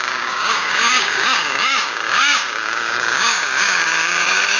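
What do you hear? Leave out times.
Traxxas Jato 3.3 RC truck's TRX 3.3 two-stroke nitro engine revving up and down as it is driven fast, its pitch rising and falling with the throttle.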